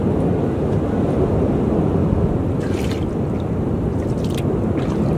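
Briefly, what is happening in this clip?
Steady low rumble of shoreline surf and wind.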